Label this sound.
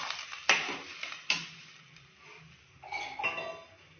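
pouring water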